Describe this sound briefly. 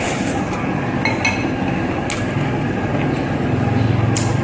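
Light clinks of a spoon and utensils against a glass salad bowl and china plates while eating.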